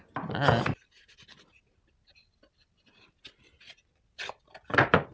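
Wooden slats clattering and sliding against a wooden dowel rod as they are handled, with a few sharp knocks; the loudest clatters come near the start, about half a second in, and about five seconds in.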